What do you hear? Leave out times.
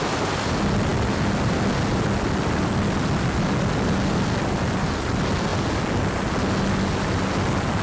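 Electric motor and propeller of a Thermal Rider EP RC glider, heard from a nose-mounted camera in flight: a steady motor hum under loud wind and prop hiss.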